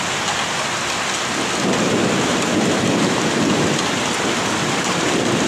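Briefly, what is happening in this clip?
Steady rain falling as a thunderstorm ends.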